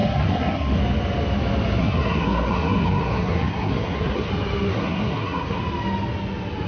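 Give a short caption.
Alstom Metropolis electric metro train running past, its traction motors whining in several tones that glide steadily down in pitch over a low rumble that slowly fades.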